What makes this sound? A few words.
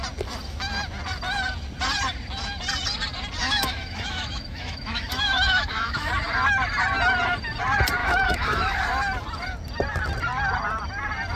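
goose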